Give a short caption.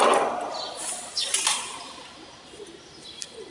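Electric steel-wire tensioning machine's motor and gearbox running.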